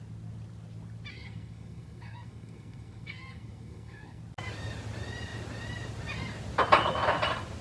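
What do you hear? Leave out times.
Birds calling.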